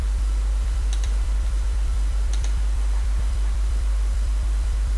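Steady low electrical hum, with a few faint computer mouse clicks: one about a second in and two close together about two and a half seconds in.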